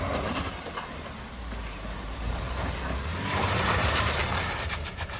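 Stock 2012 Jeep Wrangler JK Rubicon's 3.6-litre V6 working under load as it crawls up a rock obstacle: a low engine rumble with a rushing noise over it that swells from about three and a half to five seconds in. Its tyres are at full street pressure, which the driver says cost it traction on this climb.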